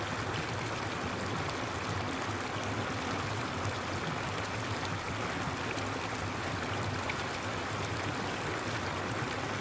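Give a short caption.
Steady, even rushing noise with no breaks or separate events.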